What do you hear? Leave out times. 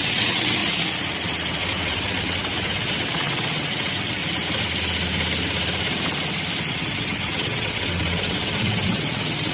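HighTex MLK500-2516 heavy-duty CNC sewing machine running an automatic stitch pattern on ratchet-strap webbing.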